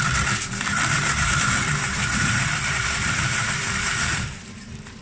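Hand-cranked Saladmaster food processor shredding red cabbage through its cutting cone: a steady grinding whir that stops about four seconds in.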